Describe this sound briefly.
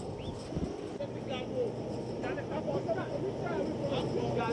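Outdoor field sound.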